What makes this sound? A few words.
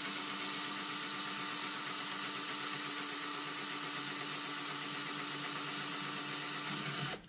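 cordless drill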